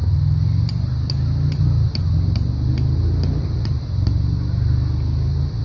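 Low, steady rumble on the microphone, typical of wind or rubbing on the phone. About half a second in, a quick run of about nine light, sharp ticks comes at roughly two a second, then stops before the end.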